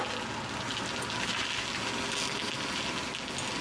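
Bicycle rolling along a gravel track: a steady rough rolling noise scattered with small clicks and crackles, with a brief louder burst right at the start.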